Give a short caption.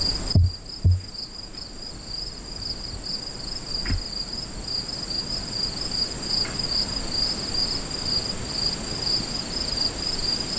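Evening chorus of crickets and other insects: a fast, pulsing high trill with a steady, higher-pitched tone above it, broken by a few soft low knocks.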